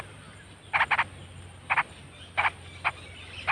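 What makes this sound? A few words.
animal calls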